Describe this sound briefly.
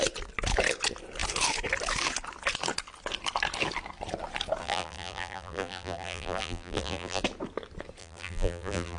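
Large dog chewing raw chicken pieces.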